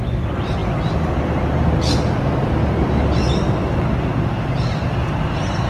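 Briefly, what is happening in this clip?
Steady low rumble of a distant, unseen vehicle, which the listener takes for a train approaching from around the bend.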